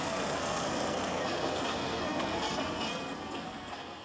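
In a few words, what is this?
train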